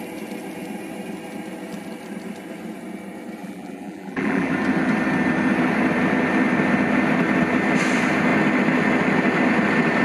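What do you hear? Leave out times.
Model diesel locomotive's onboard sound running steadily as the train rolls along the track, with no deep bass, as from a small speaker.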